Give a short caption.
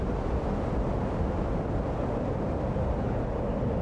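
A dense, steady rumbling noise texture in the soundtrack of a dance piece. It starts abruptly out of silence just before and holds level.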